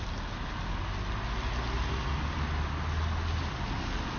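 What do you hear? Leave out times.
Road traffic on a rain-wet street: buses and cars passing with a low engine rumble and tyres hissing on the wet road.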